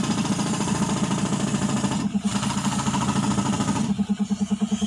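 Pneumatic jackhammer run off a tractor-mounted air compressor, hammering steadily in rapid strokes to break up laterite rock.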